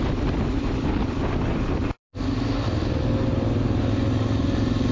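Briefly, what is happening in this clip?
Enduro motorcycle engine running steadily while riding off-road.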